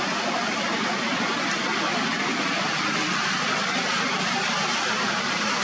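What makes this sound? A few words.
ambient noise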